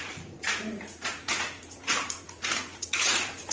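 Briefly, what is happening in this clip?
Labrador retriever mouthing and chewing a hard plastic toy.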